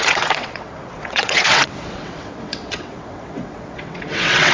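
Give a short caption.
Plastic jelly mould sheets and trays being handled, giving soft crinkly rustles in three spells.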